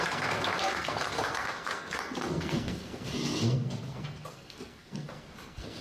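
A roomful of people applauding, with several voices talking over the clapping. The clapping thins out about halfway through and the room grows quieter.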